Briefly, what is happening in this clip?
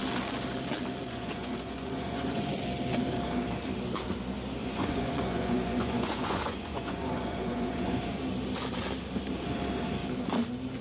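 Shark Navigator upright vacuum running steadily, its brushroll crunching through debris with scattered sharp clicks and crackles.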